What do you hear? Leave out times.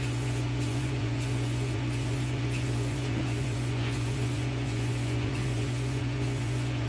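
Silver spray paint hissing steadily from the nozzle.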